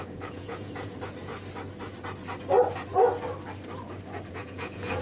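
Estrela Mountain Dog panting steadily in the bath, with two short, louder vocal sounds close together about three seconds in.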